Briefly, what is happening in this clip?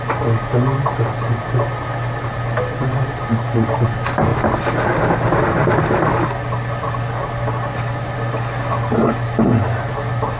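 Cut vegetables tipped and scraped with a knife off plates into a frying pan of water.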